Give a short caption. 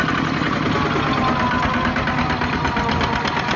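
Single-cylinder diesel engines of Kubota walking tractors running and chugging as they haul trailers of rice sacks along a field track. The sound shifts in level and pitch as one passes close by and others approach.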